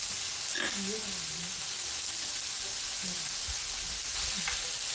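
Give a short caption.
Lamb chops and sliced scallops sizzling on an electric grill plate, with a few light clicks of metal tongs as the scallops are laid down.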